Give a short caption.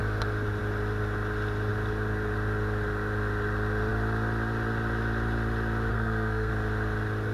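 Small outboard motor on an inflatable boat running steadily under way.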